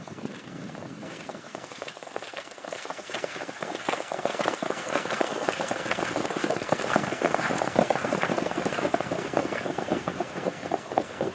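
Hoofbeats of a group of harness horses pulling sulkies on a sandy track, a rapid, dense clatter that grows louder about three and a half seconds in as they pass close and stays strong through the end.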